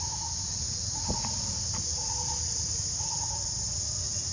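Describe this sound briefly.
Loud, steady, high-pitched drone of insects.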